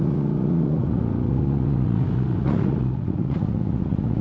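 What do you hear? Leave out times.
QJMotor SRV400 V-twin motorcycle engine running under way, its pitch rising as it accelerates and falling as it eases off, several times over.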